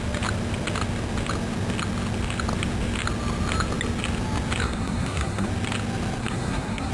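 Cat lapping milk from a plate: short wet tongue clicks, about three a second, over a steady low hum.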